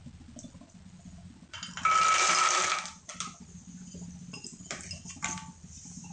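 Puffed lotus seeds (makhana) poured from a bowl into a non-stick pan: a brief rattling rush a little over one and a half seconds in, then a few light clicks as the last seeds are tipped and tapped out.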